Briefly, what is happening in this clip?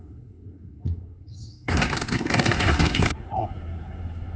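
Small plastic toy kitchen pieces clicking and tapping as they are handled and set down.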